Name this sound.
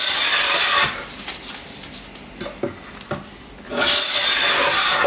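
hand plane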